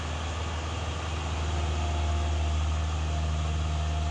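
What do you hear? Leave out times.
Heavy diesel engine of a road roller working hard in deep mud.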